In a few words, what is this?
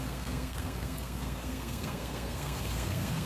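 car engine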